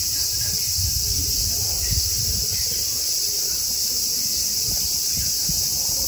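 A steady, high-pitched chorus of insects with an even drone, over an irregular low rumble and a couple of soft knocks.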